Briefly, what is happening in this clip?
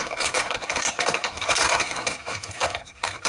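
Cut pieces of plastic bottle crackling and clicking as they are handled and worked.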